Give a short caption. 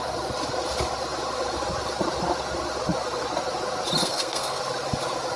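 Live white feeder mice squeaking.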